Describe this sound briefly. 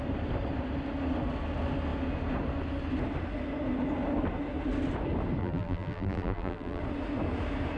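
Freight train in motion, heard from aboard an intermodal well car.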